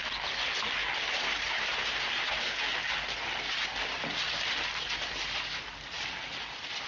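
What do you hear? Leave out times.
Stable-yard ambience: a steady background hiss dotted with many short clicks and scuffs of horses' hooves and footsteps on a dirt yard.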